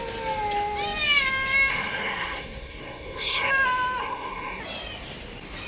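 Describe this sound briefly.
A short-haired grey-and-white cat meowing for food: three long, drawn-out meows that each fall in pitch.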